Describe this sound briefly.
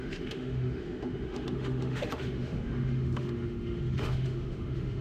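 A fishing boat's engine running steadily with a low, even hum. A few brief sharp clicks or knocks sound now and then.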